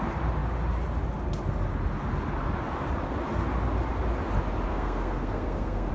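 Steady wind buffeting the microphone over a constant rush of highway traffic far below.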